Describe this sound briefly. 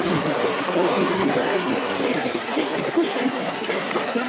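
Shallow mountain creek running over rocks: a steady rush and ripple of water.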